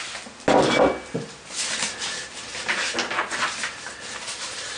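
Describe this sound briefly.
Handling noise: scattered rustling and small clicks of objects being moved about.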